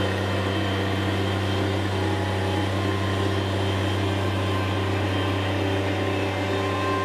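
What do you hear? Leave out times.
Bobcat MT85 mini track loader running and working.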